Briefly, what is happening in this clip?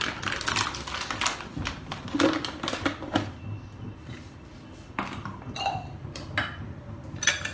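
Food-prep handling sounds: a spoon clinking and tapping against steel bowls and jars.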